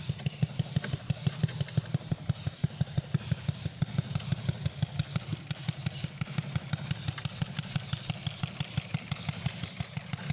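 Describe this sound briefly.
A small engine running steadily, with a regular pulsing beat that does not change.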